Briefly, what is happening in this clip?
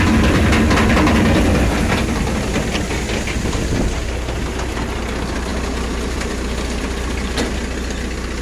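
A Farmall 450 diesel tractor and the Allis-Chalmers All-Crop 66 combine it pulls are running while combining, making a steady mechanical drone.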